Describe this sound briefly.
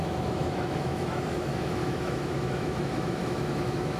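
Gasoline-electric series-hybrid ElDorado National EZ Rider II transit bus running, heard in several separate takes that change abruptly: first a steady low hum with engine tones.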